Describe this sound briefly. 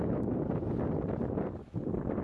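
Wind buffeting the microphone aboard a small sailboat under sail, mixed with water rushing along the hull.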